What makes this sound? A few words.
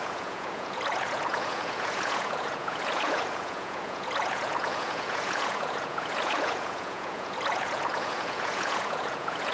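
noise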